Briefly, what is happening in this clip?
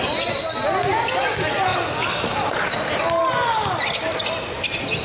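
Basketball game in a large gym: a ball dribbling and bouncing on the hardwood and sneakers squeaking, under continuous overlapping chatter and shouts from players and spectators.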